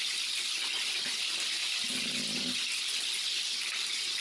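Steady sizzling hiss of sprat fish frying in hot oil, with a sharp knife tap on a wooden cutting board a little before the end.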